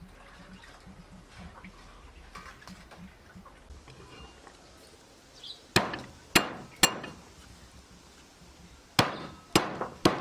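A metal cleaver whacking garlic cloves against a wooden chopping board to crush them: six sharp strikes with a short ring, in two groups of three about half a second apart, starting about five and a half seconds in.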